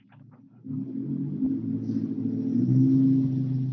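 A low, steady rumbling hum that starts suddenly about a second in, grows louder toward three seconds, then begins to fade.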